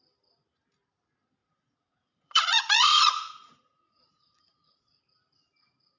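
A male green junglefowl crows once, about two seconds in. It is a short, harsh, two-part crow lasting about a second.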